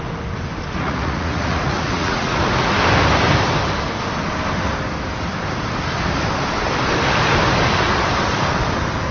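Surf breaking on a mixed sand-and-shingle beach, swelling and easing as waves come in, louder about three and seven seconds in, with some wind on the microphone.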